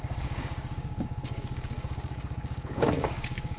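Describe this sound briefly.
A boat's engine running steadily with a fast, even low thud.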